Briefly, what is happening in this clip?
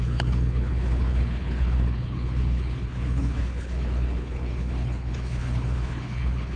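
A large boat's engine running steadily: a low, even drone with no change in pitch, and a few faint ticks over it.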